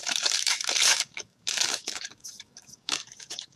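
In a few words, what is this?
card pack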